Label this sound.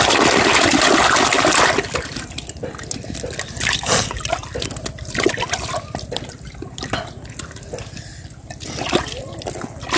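mud squelching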